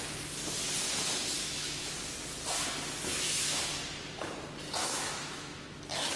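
Plastic wrapping and packing paper being handled, crinkling and rustling in a series of short bursts, several starting abruptly in the second half, over a faint steady hum.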